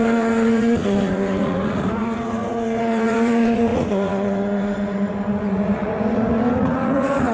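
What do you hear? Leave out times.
BRDC British Formula 3 single-seater race cars at speed, the engine note loud throughout. The pitch climbs under acceleration and drops in quick steps at each upshift, swelling and fading as cars pass.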